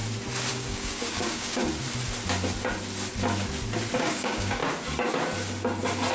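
Plastic bags crinkling and rustling as they are handled and something is pulled out of them, with many small crackles.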